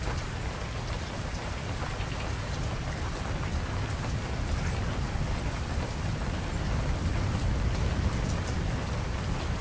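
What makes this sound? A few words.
rain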